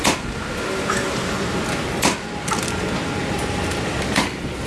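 Framing nail gun firing three nails into roof timber, one sharp shot about every two seconds.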